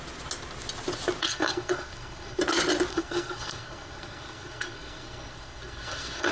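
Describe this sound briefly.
Scattered light metallic clinks and knocks as a MINI Cooper S cylinder head is worked up and off the engine block, metal parts touching as it is shifted. They come a few at a time.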